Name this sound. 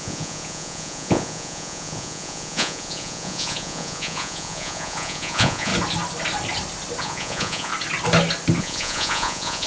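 water tap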